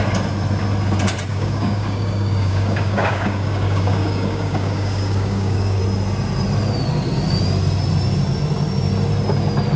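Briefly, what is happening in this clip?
Hitachi EX200 excavator's diesel engine running steadily under load, with a high hydraulic whine that rises and falls as the boom and arm work. Several sharp knocks and clanks sound through it.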